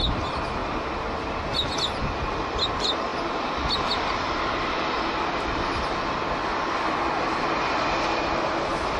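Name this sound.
aircraft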